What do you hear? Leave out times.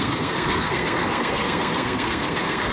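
Kaman HH-43 Huskie helicopter running on the ground, its engine and intermeshing twin rotors turning: a loud, steady whine over a rapid rhythmic rotor beat.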